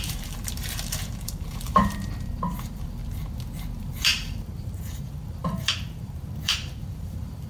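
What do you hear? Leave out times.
Kitchen scissors snipping through raw pork belly slices over a stainless steel pot.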